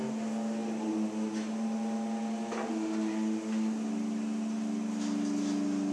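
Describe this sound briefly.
Electric bass guitar played with a bow through an amplifier.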